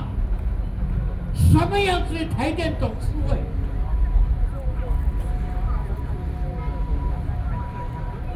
Antinuclear Civic Forum, Energy experts are well-known speech, Sony PCM D50 + Soundman OKM II
中正區 (Zhongzheng), 台北市 (Taipei City), 中華民國